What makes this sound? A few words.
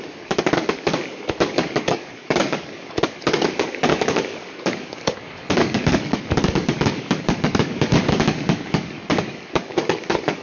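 fireworks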